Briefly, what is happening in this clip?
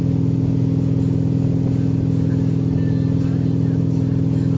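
Tow boat's engine running steadily at speed, a constant even drone that holds the same pitch throughout.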